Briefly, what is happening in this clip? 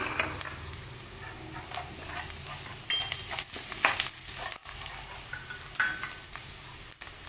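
Cumin seeds and green chillies sizzling in hot oil in a non-stick kadhai, with a metal spoon scraping and clicking against the pan now and then as they are stirred.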